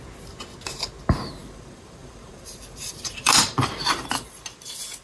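Small clicks and taps of hand tools and plastic kit parts being handled at a hobby bench, with one louder, sharper click about three and a half seconds in.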